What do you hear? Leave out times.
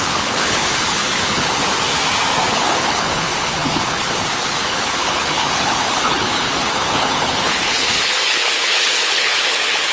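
Steady steam hiss from a standing steam tank locomotive.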